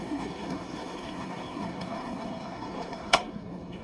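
Electric chain hoist running steadily as it lowers its hook, a constant motor hum. A single sharp click comes about three seconds in.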